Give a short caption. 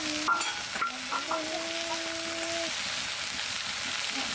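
Fresh leafy greens frying in a black iron pan over a wood fire: a steady sizzling hiss from the wet leaves hitting the hot metal.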